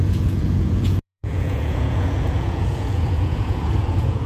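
Steady low diesel engine rumble. The sound drops out completely for a moment just over a second in.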